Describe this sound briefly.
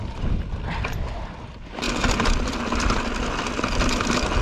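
Mountain bike being ridden on a dirt trail: tyres rolling and crunching over gravel with the drivetrain rattling and clicking, and wind buffeting the microphone in heavy low gusts.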